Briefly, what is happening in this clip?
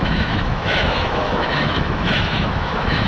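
A runner's regular footfalls on a concrete sidewalk, heard as an even series of short slaps, over a steady rumble of wind on the microphone and road traffic.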